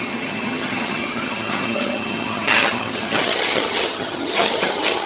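Packaged groceries and small cardboard boxes being handled: a sharp knock a little under three seconds in, then rustling and light knocks of packets being picked up and set down. A faint steady hum runs underneath and stops just after the knock.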